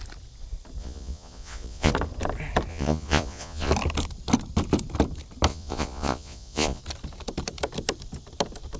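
A freshly landed bass flopping on the deck of a plastic kayak: a rapid, irregular run of knocks that starts about two seconds in and goes on until near the end.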